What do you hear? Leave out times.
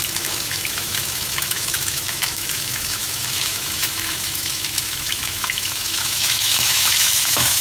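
Pomfret pieces shallow-frying in bubbling oil in a pan.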